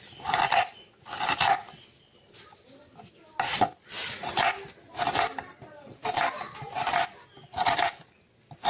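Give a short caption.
Kitchen knife slicing a red onion on a wooden cutting board.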